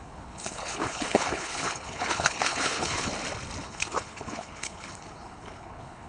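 Hooked pike thrashing at the water's surface: a run of splashes that starts about half a second in, is loudest around the middle, and dies away near the end.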